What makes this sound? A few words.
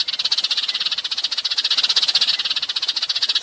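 sparrows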